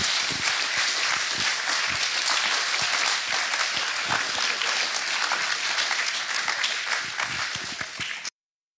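Audience applauding, dense and steady clapping that stops suddenly about eight and a half seconds in.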